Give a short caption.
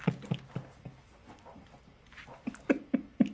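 A man breaking down crying.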